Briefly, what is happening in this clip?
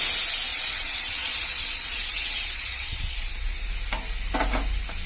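Boiled bottle gourd and moong dal poured into hot tempering oil in a kadai.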